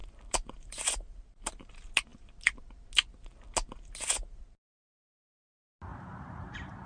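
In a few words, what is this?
crunching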